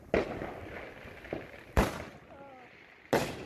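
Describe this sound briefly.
Fireworks going off.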